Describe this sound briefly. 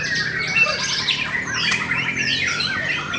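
White-rumped shama (murai batu) singing loudly in a dense, unbroken run of varied chirps, trills and whistles, with other caged songbirds singing over it. A low murmur of voices lies underneath.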